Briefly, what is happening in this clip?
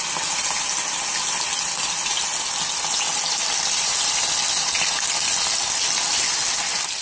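Batter-coated prawns deep-frying in hot oil, a steady bubbling sizzle as pieces are dropped in one at a time.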